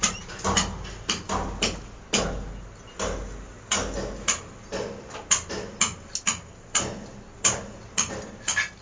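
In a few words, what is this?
clicks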